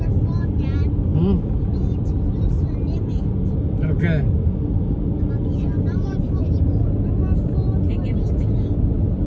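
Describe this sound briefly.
Steady low road and engine rumble inside a moving car's cabin, with quiet voices talking now and then.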